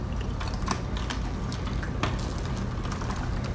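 Metal fork and knife clicking and scraping against a plate while cutting into a fried lobster tail: a few sharp, sparse clicks, the loudest near the end.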